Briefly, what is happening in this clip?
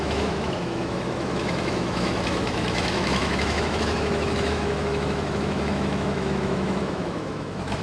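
Clark forklift's engine running, its speed rising and falling again and again as the forklift is manoeuvred to shift a disabled forklift.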